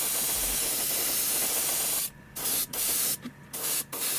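Airbrush spraying black primer, a steady hiss that stops and starts several times in short bursts in the second half as the trigger is released and pressed again.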